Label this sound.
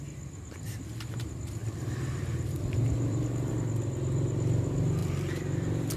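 motorbike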